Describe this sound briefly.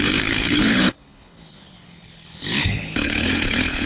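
Suzuki RM-Z250 four-stroke single-cylinder motocross bike revving hard under riding load, its pitch climbing and falling again and again as the rider accelerates, shifts and backs off.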